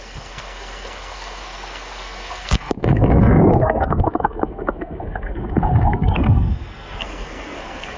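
Shallow creek running steadily. About two and a half seconds in there is a splash, and the sound turns into a loud, muffled underwater rushing and gurgling for about four seconds as the microphone goes under the water, then the plain stream sound returns.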